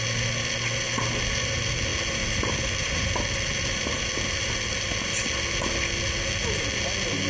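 Tennis racquets hitting the ball during a doubles rally: a few faint sharp pops about a second or two apart, the first about a second in. Under them is a steady hiss and hum from a camera's built-in microphone.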